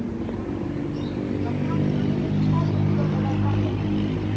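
A steady low machine hum with even overtones, growing louder about two seconds in and then holding.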